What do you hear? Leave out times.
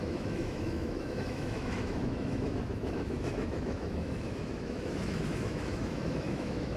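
Double-stack intermodal freight train rolling past, its well cars' wheels rumbling and clicking on the rails in a loud, steady noise.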